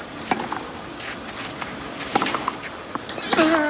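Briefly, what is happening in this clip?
Tennis rally on a clay court: racket strikes on the ball at irregular spacing, many of them with a player's grunt, and shoes scuffing on the clay.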